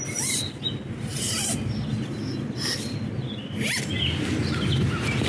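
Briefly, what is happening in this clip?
Outdoor ambience: birds chirping over a steady low rushing noise, broken by scattered clicks and knocks.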